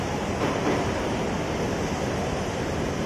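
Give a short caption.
Steady rushing noise, even and unbroken, with no distinct knocks or voices.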